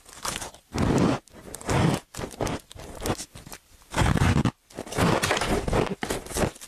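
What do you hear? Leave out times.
Person biting and chewing chunks of freezer frost: a run of irregular crisp crunches, some loud, with short pauses between.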